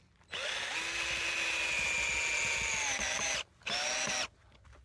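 Black and Decker 20-volt cordless drill driving a screw into a septic tank riser lid: one run of about three seconds, a brief stop, then a short second burst.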